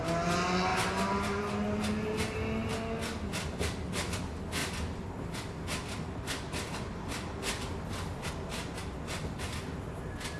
another escalator at the Kaponiera underpass in the center of Poznan. this escalator makes some really nasty metalic, grinding clashes. (roland r-07)